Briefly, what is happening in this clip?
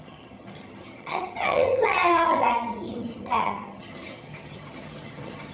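Water splashing and being tipped out of a plastic tub, in several short splashes over a low running-water noise.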